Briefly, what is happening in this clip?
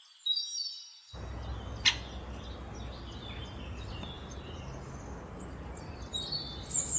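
Small songbirds singing: a run of high trilled and chirping phrases with short pauses between them.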